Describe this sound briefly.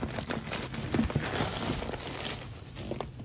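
Packaging rustling and crinkling as a new electric kettle is unwrapped.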